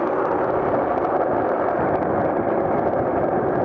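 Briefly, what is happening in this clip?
Steady rushing roar of skateboard wheels rolling fast on asphalt, mixed with wind buffeting the microphone as the rider films while bombing downhill.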